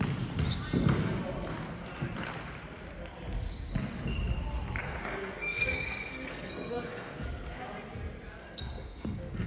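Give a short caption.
Indistinct voices echoing around a large indoor gym, broken by several sharp smacks of a volleyball being hit and a few short high squeaks.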